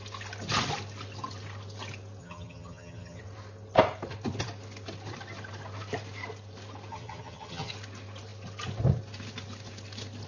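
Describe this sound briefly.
Kitchen tap running into a sink while cookware is washed by hand, with scattered clinks and knocks of pot lids and a mug against the sink and each other.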